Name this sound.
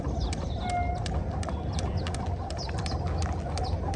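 skipping rope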